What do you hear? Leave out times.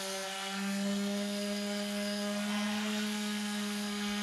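Makita random orbital sander running with a steady hum, its 120-grit disc held lightly against a veneered tabletop to sand off the factory finish.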